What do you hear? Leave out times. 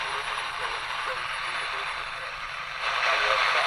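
AM static hissing from the small speaker of a GE 7-2001 Thinline pocket radio, with a faint broadcast voice barely audible under it: a weak distant station near the top of the AM band.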